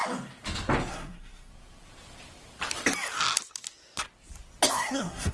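A man coughing and clearing his throat several times in short, sudden bursts.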